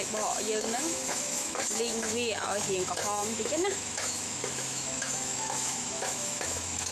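A metal spoon stirring and scraping dry split mung beans as they toast in a metal pan, the beans rattling and hissing against the pan with many small clicks.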